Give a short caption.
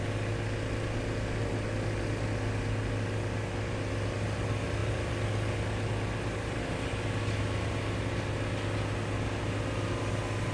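Fishing boat's engine running at low speed as the boat motors slowly in toward the dock.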